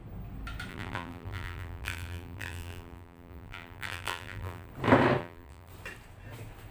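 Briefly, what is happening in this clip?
Spoons and forks clinking and scraping on bowls and plates during a meal, in scattered light clicks.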